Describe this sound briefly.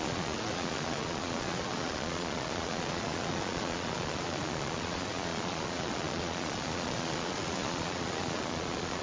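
Mountain waterfall and whitewater rapids fed by snowmelt, rushing loudly over rocks close by in one steady, unbroken sound.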